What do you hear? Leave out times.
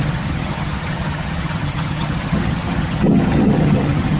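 Heavy rain with thunder.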